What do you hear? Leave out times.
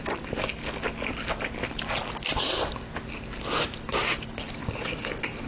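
Close-miked eating of black-bean-sauce (jjajang) instant noodles with kimchi: steady wet chewing and crunchy bites with many small mouth clicks, broken by about five louder slurps of noodles.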